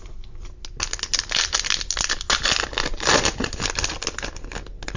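Foil wrapper of a Donruss Optic football trading-card pack crinkling and tearing as it is ripped open. It starts about half a second in and lasts a few seconds, with one more short crackle near the end.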